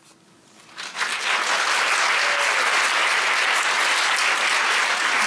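Audience applauding: after a second of quiet the clapping breaks out, swells within about a second and then holds steady.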